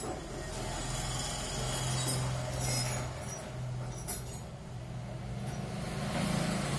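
Steady low hum of a vehicle engine running in the street, with a second, higher engine note joining about five and a half seconds in.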